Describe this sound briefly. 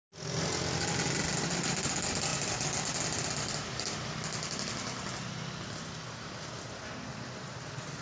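Road traffic: motorcycles and cars passing one after another, engines running steadily.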